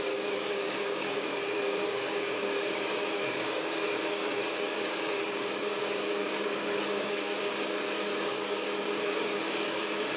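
NutriBullet personal blender running steadily, blending fruit, vegetables and liquid into a green juice.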